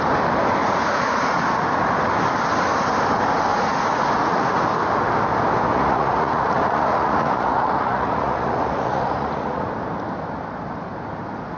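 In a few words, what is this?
jet airliner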